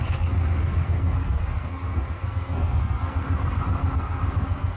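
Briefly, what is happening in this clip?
Amtrak passenger cars rolling past on the rails: a steady low rumble of wheels on track.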